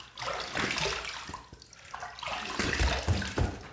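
Water splashing at a sink as the face is rinsed with handfuls of water after a shaving pass, in two uneven bouts with a few dull thumps near the end.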